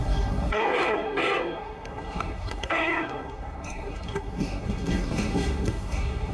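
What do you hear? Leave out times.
Passenger train's multi-chime air horn sounding three blasts.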